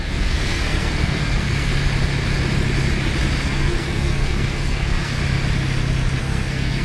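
Motorcycle engine running at a steady cruising speed, heard through wind and road noise on a helmet-mounted microphone; the engine note settles into a steady hum about one and a half seconds in.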